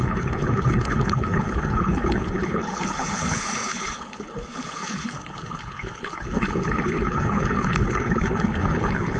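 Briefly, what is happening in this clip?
Scuba diver's regulator breathing underwater: about four long bubbling rumbles of exhaled air, with short high hisses between them.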